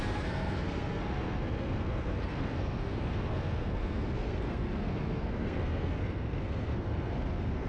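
Steady wind rush buffeting a helmet-mounted microphone over a motorcycle's engine and road noise while riding at cruising speed.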